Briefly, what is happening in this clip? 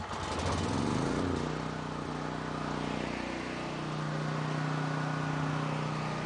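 Troy-Bilt XP 7000 portable generator's engine started on choke.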